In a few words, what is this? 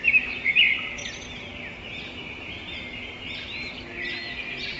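bird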